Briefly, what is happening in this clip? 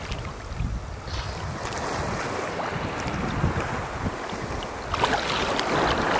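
Shallow seawater splashing and sloshing at the surface close to the microphone, with wind buffeting the microphone.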